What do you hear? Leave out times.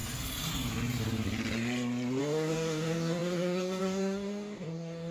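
Rally car engine at full throttle on a gravel stage.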